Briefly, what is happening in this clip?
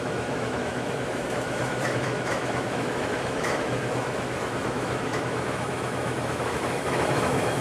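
TTC T-1 subway train running between stations, heard from inside the car: a steady noise of motors and wheels on the rails.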